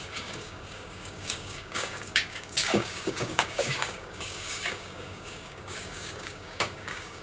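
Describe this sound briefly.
Latex modeling balloon being handled and tied off by hand: irregular rubber squeaks, rubs and sharp little clicks under the fingers.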